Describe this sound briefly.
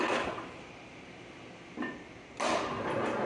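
A 1/8 inch steel plate clanking against the steel rolls of a plate-rolling machine as it is handled into position.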